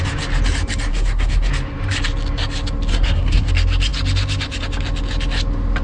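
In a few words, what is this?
scraping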